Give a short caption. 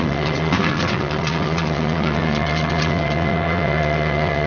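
Kubota compact tractor's diesel engine running steadily under load, driving a rotary brush cutter whose blades crush and snap brush and small wood.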